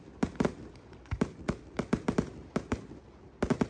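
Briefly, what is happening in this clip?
Aerial fireworks display: shells bursting in a fast, unbroken series of sharp bangs.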